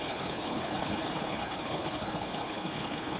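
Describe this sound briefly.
45 mm LD blown film extrusion plant running: a steady whir of machinery with a constant high-pitched whine over it, and a few faint ticks.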